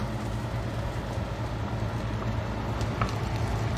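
Minced garlic sizzling and crackling in hot oil in a nonstick frying pan as it is stirred with a wooden spatula, over a low steady hum, with a sharp click about two and a half seconds in.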